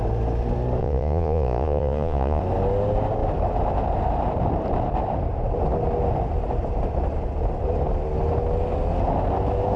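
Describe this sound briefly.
Motorcycle engine under way with heavy wind rush.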